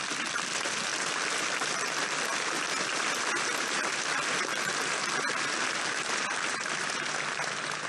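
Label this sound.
crowd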